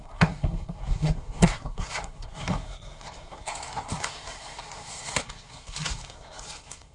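Hands opening a cardboard trading-card hobby box: a string of sharp cardboard cracks and snaps as the box is pulled open, then a longer rustle of foil-wrapped card packs being lifted out of it.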